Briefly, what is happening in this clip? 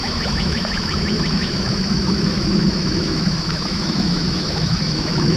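Shallow river riffle flowing and lapping around a wading angler, a steady low rushing with small splashy ticks. A steady high-pitched hiss runs under it throughout.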